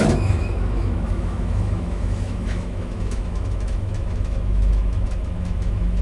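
KONE passenger elevator car travelling up between floors, with a steady low hum and rumble. A short clunk comes just after the start, and there are faint scattered ticks during the ride.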